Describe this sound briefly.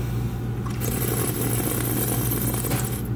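A person tasting red wine: a sip.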